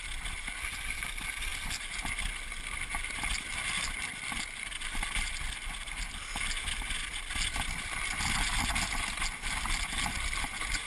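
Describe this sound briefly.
Mountain bike descending a rough dirt trail: tyres rolling over dirt and rocks and the bike rattling and clattering over bumps, with wind rushing across the microphone.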